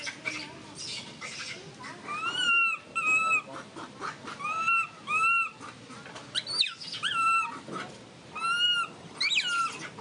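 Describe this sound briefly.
Infant long-tailed macaque crying.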